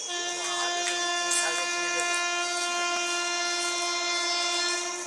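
Locomotive air horn of the approaching 12301 Howrah–New Delhi Rajdhani Express, sounding one long steady blast of about five seconds as the express runs through the station without stopping. Crickets chirp steadily behind it.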